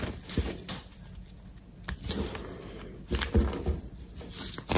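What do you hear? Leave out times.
Small embroidery scissors snipping loose threads from a stitched textile piece: scattered faint snips and clicks.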